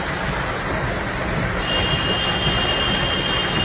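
Heavy rain and floodwater rushing down a street, a steady hiss, with cars driving through the water. About halfway in, a steady high-pitched tone starts and holds.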